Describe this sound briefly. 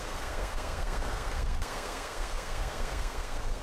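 Sea rushing past a sailboat under sail, with wind on the microphone.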